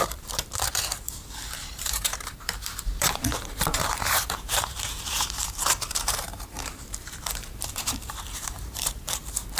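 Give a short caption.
Foil and cellophane candy wrappers crinkling and crackling between the fingers as candy is wrapped, in irregular bursts with short pauses.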